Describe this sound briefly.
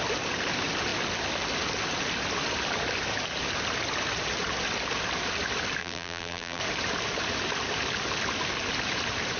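Several stone dragon-head spouts pouring steady jets of water that splash into a pond.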